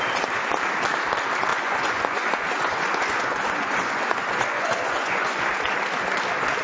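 Audience applauding: steady, dense clapping from many hands, holding at an even level throughout.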